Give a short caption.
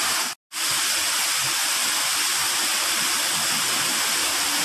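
Small garden rock waterfall, water splashing steadily down the stones into a shallow pond as an even hiss.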